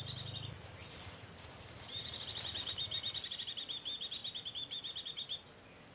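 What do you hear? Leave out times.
White-eye (pleci) call played as a lure for bird trapping.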